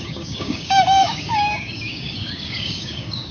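Birds calling outdoors: two short calls, about a second and one and a half seconds in, over faint chirping and steady background noise.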